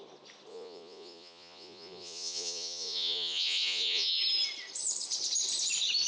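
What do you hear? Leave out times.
Small songbirds singing in the forest.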